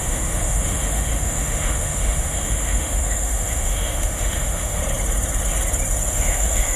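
Crickets chirping steadily in a high, even tone over a low, steady rumble.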